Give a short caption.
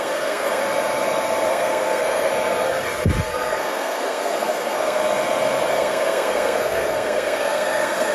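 Handheld hairdryer blowing steadily, used to push wet poured acrylic paint outward across a canvas in a Dutch pour.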